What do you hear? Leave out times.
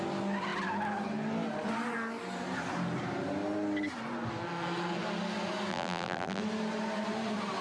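Two drift cars sliding through corners together, their engines revving up and down again and again with tyres skidding and squealing.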